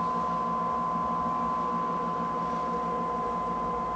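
GE Show 'N Tell Phono Viewer giving off a steady droning tone: a clear high note over several lower hum tones, unchanging and with no speech.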